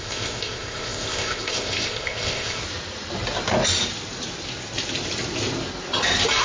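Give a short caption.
Water running from a kitchen tap into a stainless-steel sink as dishes are washed by hand.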